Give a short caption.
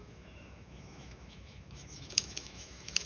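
Metal knitting needles clicking and tapping against each other in short, irregular ticks as knit stitches are worked one after another along a row.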